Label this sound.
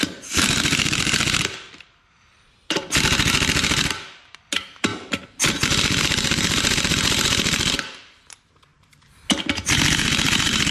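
impact wrench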